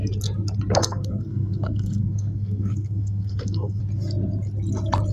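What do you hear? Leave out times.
Close-up chewing of boiled mutton eaten by hand: a steady run of wet smacks and clicks of the mouth.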